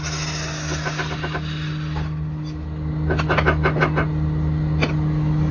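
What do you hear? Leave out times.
A belt-driven wood lathe humming steadily while a hand-held chisel scrapes and cuts a spinning wooden disc, the scraping swelling and fading as the tool is pressed in and eased off.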